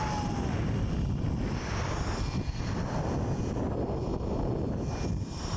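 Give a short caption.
Wind rushing over the microphone of a rider's camera speeding down a zipline, mixed with the trolley rolling along the steel cable: a loud, steady roar.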